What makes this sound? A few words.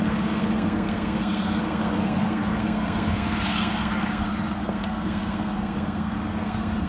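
engine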